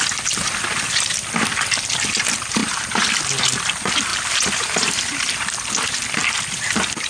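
Irregular clicking and clattering with water sloshing and trickling.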